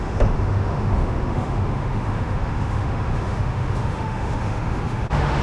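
Steady low rumble of vehicle and traffic noise in the open air, with a single short click about three-quarters of half a second in. The sound breaks off abruptly and picks up again just before the end.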